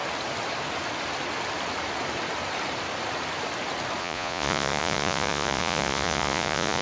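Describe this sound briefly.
Mountain creek flowing.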